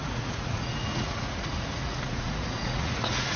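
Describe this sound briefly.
Food sizzling and frying in a hot pan while a metal utensil stirs it.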